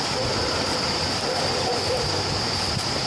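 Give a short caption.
Steady, high-pitched chorus of insects.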